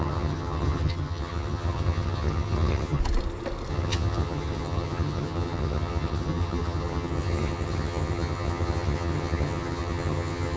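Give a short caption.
An early-90s Bianchi Alante mountain bike being ridden: tyres rolling on pavement with a steady hum, and wind rumbling on the microphone.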